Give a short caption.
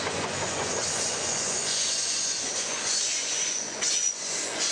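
Double-stack intermodal freight train's well cars rolling past close by: a steady rumble and rattle of steel wheels on rail, with repeated clacks and an intermittent high wheel squeal.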